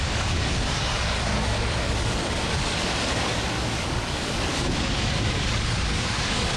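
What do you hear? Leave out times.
High-pressure washer lance spraying water onto a trailer's tarpaulin curtain side: a steady loud hiss of the jet with the rumble of the running pump.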